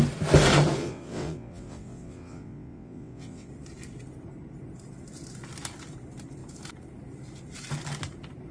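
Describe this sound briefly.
Hands handling houseplants and pots during repotting.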